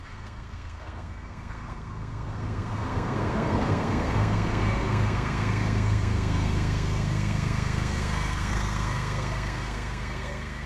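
A motor vehicle passing: engine and road noise swell over a few seconds, hold, then fade away.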